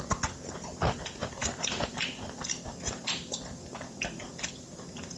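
A dry, cookie-like chocolate emergency ration bar being bitten and chewed: a sharp crunch about half a second in, then irregular small crunches and clicks of chewing that thin out over the last couple of seconds.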